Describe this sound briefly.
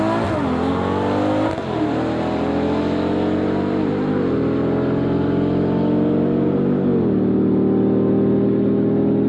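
A Lamborghini Huracán Evo's V10 and a Ram TRX's supercharged V8 launching side by side down a drag strip at full throttle.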